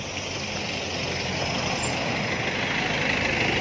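A motor vehicle approaching on the road, its engine and tyre noise growing steadily louder.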